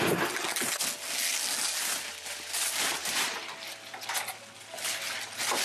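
Large clear plastic bag rustling and crinkling continuously as it is pulled off and bunched up by hand.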